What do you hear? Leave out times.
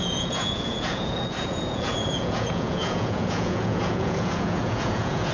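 Passenger cars rolling past close by with a steady rumble and wheels clicking rhythmically over rail joints.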